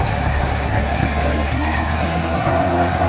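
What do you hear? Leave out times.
Sonalika tractor's diesel engine running steadily under load while driving a 72-blade rotavator.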